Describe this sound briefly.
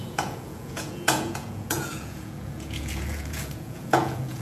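Flat metal spatula scraping and clinking against a metal wok in irregular strokes as flattened rice (chira) deep-fries in hot oil, with a steady frying sizzle underneath.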